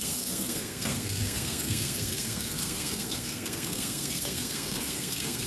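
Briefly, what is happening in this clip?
Bathtub tap running steadily, water pouring into the tub over a large dog being wetted down.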